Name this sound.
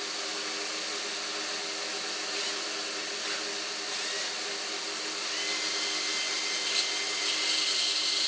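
belt grinder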